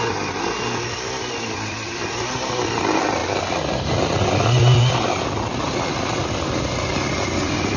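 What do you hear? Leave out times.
Small electric chainsaw cutting through a cardboard boat hull of painted cardboard and duct tape, its motor pitch sagging and recovering again and again as the chain bites.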